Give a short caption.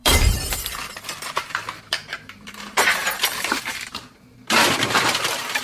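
Small cardboard toy box ripped open by hand and the plastic bag inside crinkled, coming as three crackling bursts.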